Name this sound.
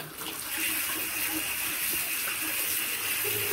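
running water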